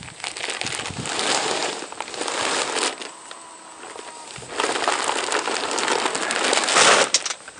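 Plastic animal-feed bags crinkling and rustling as they are handled, in two stretches, with a loud crunching thud about seven seconds in as a bag lands on the ground.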